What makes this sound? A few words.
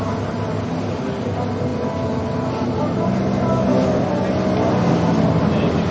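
vehicle engine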